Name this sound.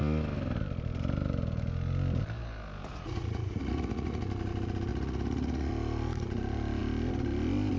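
dirt bike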